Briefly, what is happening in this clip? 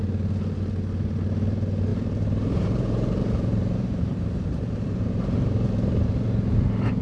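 Honda Africa Twin's parallel-twin engine running steadily on the move, its pitch holding nearly level.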